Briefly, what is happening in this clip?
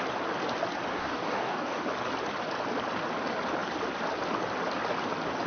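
Small mountain stream flowing and splashing over a low rocky cascade, a steady rush of water.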